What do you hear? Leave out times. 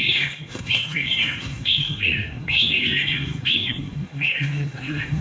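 Red-whiskered bulbuls chirping.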